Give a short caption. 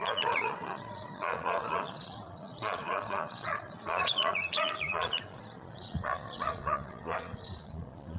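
Caged caller bulbuls calling in short, repeated pitched phrases with brief pauses between clusters. These are decoy birds kept to draw wild bulbuls in.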